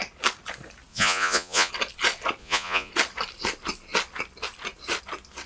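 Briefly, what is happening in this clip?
Close-miked chewing of napa cabbage kimchi: a long run of crisp crunches, one bite after another, with open-mouthed mouth sounds between.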